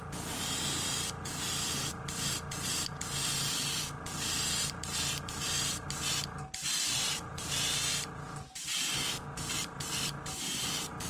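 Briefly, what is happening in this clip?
Airbrush spraying pearl white paint.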